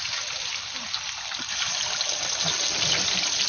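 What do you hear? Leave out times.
Whole tilapia going into hot oil in a wok.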